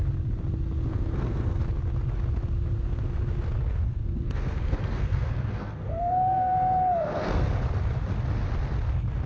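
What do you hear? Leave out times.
Heavy wind buffeting on the microphone of a moving Honda TMX 155 motorcycle, with its single-cylinder engine running faintly underneath at slowly changing speed.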